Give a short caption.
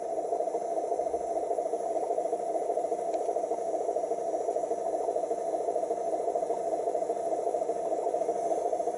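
Drivetrain of a radio-controlled 6x6 dump truck, its electric motor and gearbox running steadily as it drives loaded with sand over grass and dirt. The sound is a continuous, even mechanical buzz that holds its level throughout.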